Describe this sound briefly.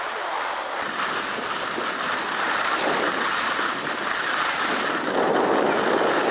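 Steady scraping hiss of skis sliding over hard-packed snow, with wind rushing over the microphone.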